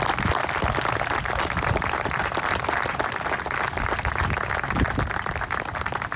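Seated audience applauding: many hands clapping in a dense, even patter that tapers off near the end.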